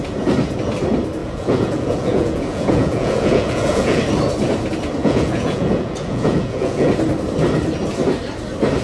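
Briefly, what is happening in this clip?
Running noise of a JR Kyushu 817 series electric train heard from inside the passenger car: a steady rumble of the wheels on the rails as the train travels at speed.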